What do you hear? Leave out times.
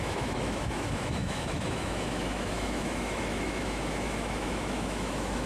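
Northern multiple unit running away over the station tracks.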